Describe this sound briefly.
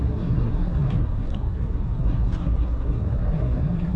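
Semi-truck under way on the highway: a steady low drone of its diesel engine mixed with road noise, with a few faint clicks.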